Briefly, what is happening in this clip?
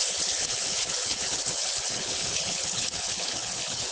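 Hot oil sizzling in a frying pan as chopped onions and green chillies fry: a steady high hiss with fine crackling that eases slightly.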